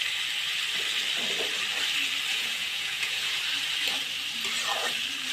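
Diced potatoes sizzling in hot oil as they are stirred with a metal spatula, a steady frying hiss with occasional light clicks of the spatula against the pan.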